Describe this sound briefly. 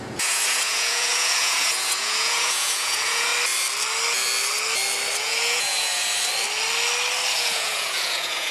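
A handheld power tool twisting tie wires on a hardware-cloth armature: its motor whines up in about eight short pulses, each rising in pitch, over a scratchy metallic hiss.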